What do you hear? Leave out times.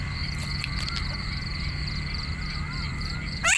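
Rice field frog croaking loudly and close.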